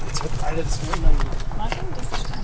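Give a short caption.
A car door being opened.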